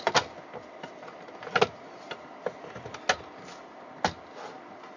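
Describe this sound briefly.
Cover of a Midnite Solar photovoltaic combiner box being pushed and slid into place by hand: a run of sharp clicks and knocks.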